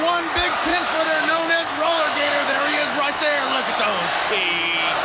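Voices talking over steady crowd noise in an arena, with a brief high tone about four and a half seconds in.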